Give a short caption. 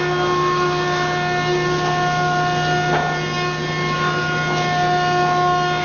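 Planing-mill machinery, the moulder line and its conveyors, running steadily with a constant whine made of several held tones. A few faint knocks come as pine boards are pulled off the outfeed.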